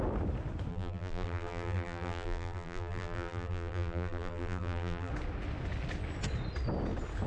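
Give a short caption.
Wind buffeting the microphone over the rattling and knocking of an MS Energy X10 electric scooter riding down a rough forest dirt track.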